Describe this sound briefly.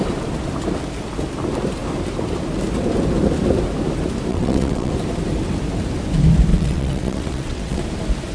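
Steady rushing noise with low rumbling swells.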